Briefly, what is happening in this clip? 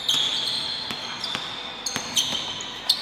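A basketball bouncing on an indoor court, with sharp knocks and people's voices in a large gym.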